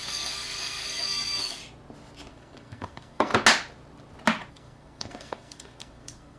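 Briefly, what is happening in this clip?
Pen-style electric precision screwdriver running in two short bursts.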